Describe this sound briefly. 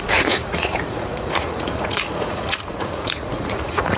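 Close-up eating sounds: fingers mixing and scraping rice with curry on a stainless steel plate, with chewing and many short sharp clicks.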